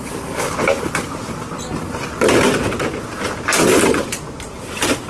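Long green bamboo poles being handled and laid on a pile, scraping and knocking against one another in several short bursts, the longest about three seconds in.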